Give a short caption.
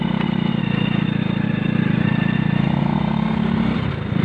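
Motorcycle engine running steadily as the bike is ridden over a rough dirt track.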